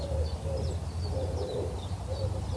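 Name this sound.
golf putt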